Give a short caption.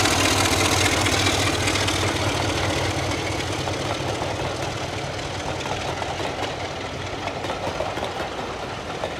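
A diesel-hauled train approaching.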